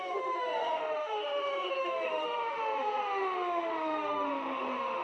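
A siren winding down, its loud wail falling slowly and steadily in pitch.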